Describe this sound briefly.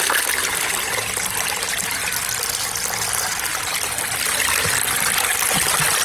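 Water pouring into a shallow earthen channel and running fast over stones.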